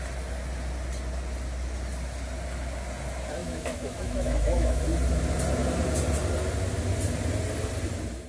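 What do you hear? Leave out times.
A vehicle engine idling.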